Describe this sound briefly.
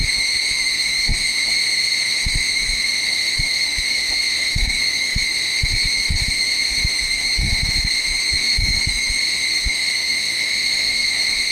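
Steady high-pitched insect chorus, unbroken.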